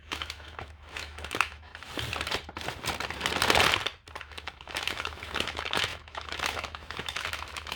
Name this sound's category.
Sound effects > Objects / House appliances